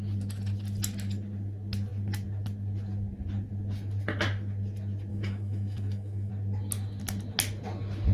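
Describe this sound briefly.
Light, irregular clicks and taps of 3D-printed plastic bearing race rings and their steel wire races being handled and fitted together, over a steady low hum.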